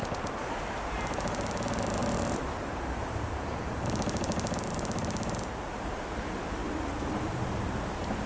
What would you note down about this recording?
recorder touching the trunk of a tree so the vibrations of the tree get picked up as well. the tree is pressing against another tree and you can hear the rubbing of branches and the patting of the trunk (roland r-07)